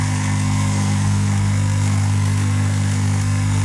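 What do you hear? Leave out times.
Lavazza A Modo Mio espresso machine's vibratory water pump running with a steady, loud low buzz, pressurising the capsule-piercing piston circuit.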